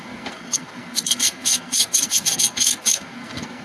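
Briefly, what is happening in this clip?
Small metal clicks and taps of a CAV diesel injector pump's parts being handled and fitted by hand during reassembly, in quick clusters with pauses between, over a steady low hum.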